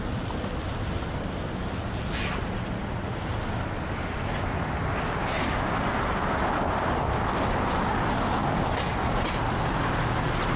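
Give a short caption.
Road traffic: motor-vehicle engines and tyres on the street.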